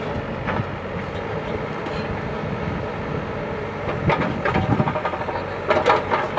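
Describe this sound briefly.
ACE DIGMAX backhoe loader's diesel engine running steadily under load as the backhoe arm digs, with sharp clanks and knocks from the bucket and linkage at intervals.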